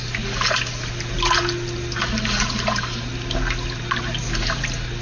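Broth splashing and dripping into a pan of pot pie filling, a few short strokes about a second apart, over the steady hum of the stove's range-hood vent fan.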